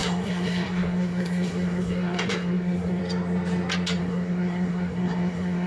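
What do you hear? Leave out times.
Steady, loud machinery hum from a cruise ship's deck, a low drone with a few fixed tones that never changes.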